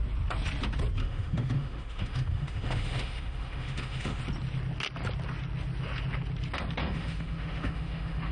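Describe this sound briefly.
A vehicle engine running, heard as a steady low drone, with indistinct voices and scattered knocks over it.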